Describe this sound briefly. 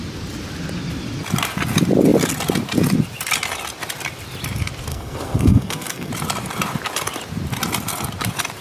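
Weeds being pulled by hand from a garden bed.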